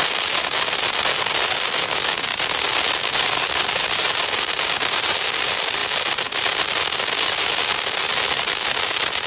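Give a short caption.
A World Class consumer firework cake firing a dense, continuous crackle of small bursts.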